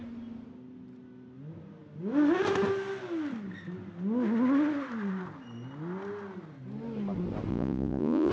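Aston Martin Vulcan AMR Pro's naturally aspirated 7.0-litre V12 revving hard in four surges, the pitch climbing and falling each time, after about two seconds of a lower, steady engine note.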